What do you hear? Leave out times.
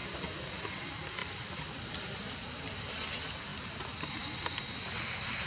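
Steady high, shrill drone of an insect chorus.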